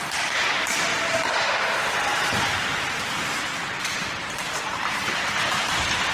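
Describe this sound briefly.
Ice hockey practice in an echoing rink: skates scraping the ice and sharp clacks of pucks off sticks and boards.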